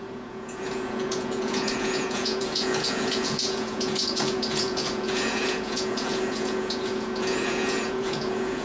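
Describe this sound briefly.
Small metallic clicks and light scraping of a lathe compound slide being reassembled by hand: cap head screws and the slide's feed screw being fitted.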